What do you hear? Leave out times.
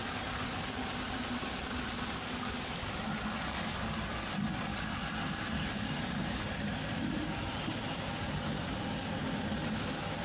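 Bathroom sink faucet running steadily, water splashing over hair and scalp as texturizer is rinsed out.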